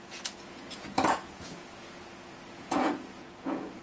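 Plastic handling sounds as an Olympus LI-50B Li-ion battery is fitted into a 3D-printed plastic charger cradle: a couple of light taps, a sharp click just under one and a half seconds in, then two short sliding scrapes near the end.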